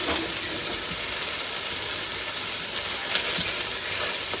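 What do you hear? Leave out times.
Baby aubergines and spring onions frying in olive oil in a stainless steel pan: a steady sizzle, with a few light clicks and taps now and then.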